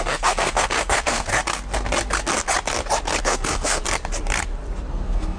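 Charcoal poured from a sack into an earthing pit, pieces scraping and rattling out in a quick even pulse of about six or seven a second as the sack is tipped, stopping about four and a half seconds in.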